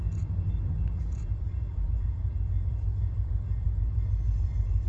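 Low, steady rumble of an approaching train's diesel locomotive heard from a distance.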